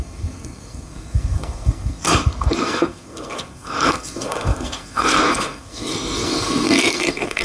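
Spring-loaded solder sucker (desoldering pump) firing with one sharp, loud snap a little over one and a half seconds in, pulling molten excess solder off a soldered joint. Handling noises follow, then a quick run of sharp clicks near the end.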